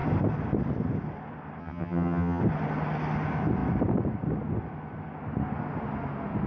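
Diesel switcher locomotive moving slowly with its slugs, the engine running with a steady low hum over a rumble.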